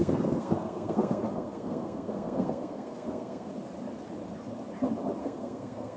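Thunder rumbling, loudest in the first second or two and slowly dying away, with a fresh swell about five seconds in, over steady rain.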